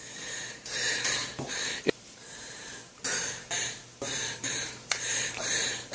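A man's heavy breathing close to the microphone: a run of short breathy huffs, roughly two a second, with a sharp click about two seconds in.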